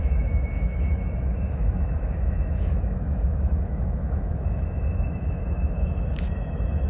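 Steady low outdoor rumble, wind buffeting the microphone, over which freight car wheels in a hump yard give a faint, thin, high-pitched squeal that fades and returns about halfway through.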